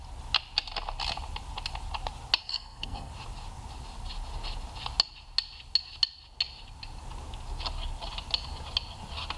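Ratchet wrench clicking and metal tool clinks as the fuel rail bolts are worked loose on the engine, in irregular bursts of sharp clicks with short pauses between.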